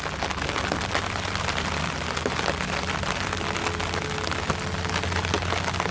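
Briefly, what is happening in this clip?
Light rain pattering, with scattered drops ticking close by, over a low steady rumble.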